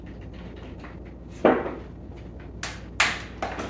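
A man gulping water from a plastic gallon jug, with faint rapid small ticks, then a sudden louder sound a little before halfway and a few sharp knocks near the end as the jug comes down.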